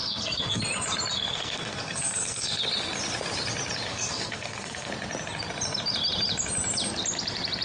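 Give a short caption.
A chorus of small songbirds singing and chirping at once, many overlapping short phrases and trills.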